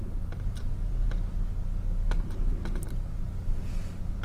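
Light, sharp clicks of steel tweezers tapping and picking at tiny lock pins and springs in a pin tray, scattered irregularly, over a low steady hum.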